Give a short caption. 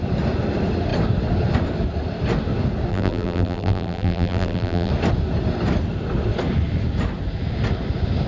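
Canadian Pacific hi-rail truck running along the track.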